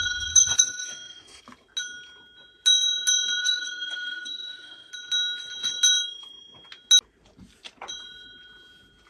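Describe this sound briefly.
A metal bell on a cow's collar clanking irregularly as the cow moves its head, each strike ringing and fading away. The bell falls silent briefly a couple of times.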